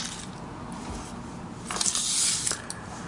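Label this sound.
garlic skin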